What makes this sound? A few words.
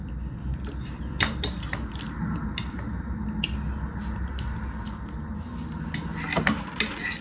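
fork and plate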